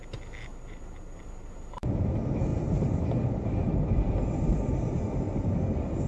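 Steady low rumble of a car driving, heard from inside the car on a dashcam microphone. It starts abruptly about one and a half seconds in, after fainter low road noise.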